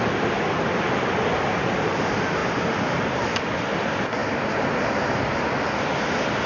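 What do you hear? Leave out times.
Ocean surf breaking and washing up the beach in a steady rush.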